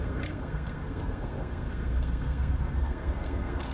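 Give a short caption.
Riding an electric scooter over pavement.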